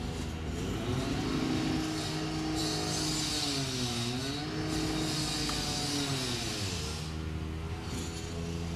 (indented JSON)
{
  "title": "Honey Hive, Bentonville, Arkansas, USA - Honey Hive",
  "date": "2022-04-23 11:31:00",
  "description": "Construction as heard outside the Honey Hive.",
  "latitude": "36.38",
  "longitude": "-94.21",
  "altitude": "393",
  "timezone": "America/Chicago"
}